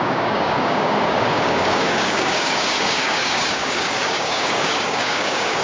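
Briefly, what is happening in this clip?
E2 series Shinkansen running at high speed out of a tunnel.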